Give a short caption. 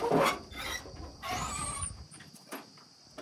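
Clicks and knocks of a key and latch at a JCB 3DX backhoe loader's cab door.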